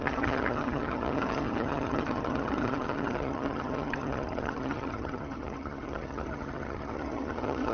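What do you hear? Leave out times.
Mountain bike running fast downhill on a concrete-paved trail: continuous tyre noise and wind buffeting the handlebar-mounted camera's microphone, with the frame and chain rattling over bumps.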